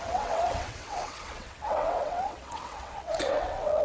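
Singing sand squeaking under palms pressed and swept across a beach: a faint, wavering whistle-like tone that comes and goes four times.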